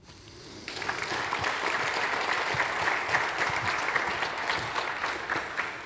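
Audience applauding, swelling about half a second in and then holding steady.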